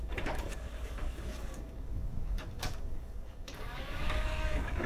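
A CD-ROM drive in a late-'90s HP Pavilion 8240 spinning up with clicks and a rough mechanical whir, then a single thump near the end. It sounds terrible; the owner suspects its spindle motor is going bad.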